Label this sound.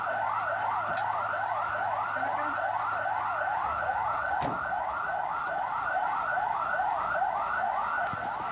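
siren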